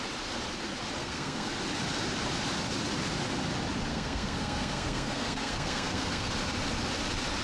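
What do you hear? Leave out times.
Rushing, churning wake and breaking waves behind the stern of a Leopard 45 sailing catamaran under way in open ocean, with wind buffeting the microphone.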